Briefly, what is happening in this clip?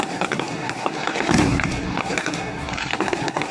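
Aerial fireworks show: a continuous fast crackle and popping of bursting shells and stars.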